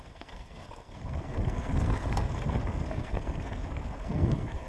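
Wind buffeting the microphone of a handlebar-mounted camera on a moving mountain bike, mixed with the tyres rolling over a dirt and rocky trail. It is a low, rough rumble that swells about one and a half seconds in and eases near the end.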